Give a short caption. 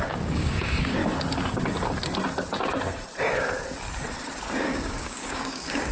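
Mountain bike rolling fast down a dry dirt trail: tyre noise on the loose surface with rapid clicks and rattles from the bike over bumps, and wind rumble on the camera microphone.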